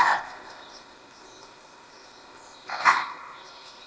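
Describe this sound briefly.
Vervet monkey calling.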